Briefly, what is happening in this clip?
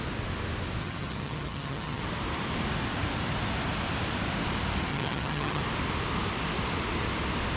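A waterfall rushing.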